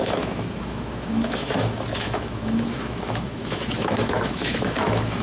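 Gloved hands handling and turning over a cardboard-and-plastic window box: scattered soft rustles and light knocks of the box, the loudest a little after four seconds in.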